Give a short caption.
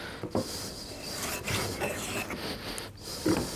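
Hand rebate plane shaving wood along the edge of a panel, cutting a rebate.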